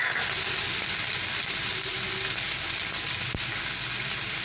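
Ginger and green chilli paste sizzling in hot mustard oil in a kadai, a louder burst of sizzling at the very start settling to a steady hiss. A single sharp click about three and a half seconds in.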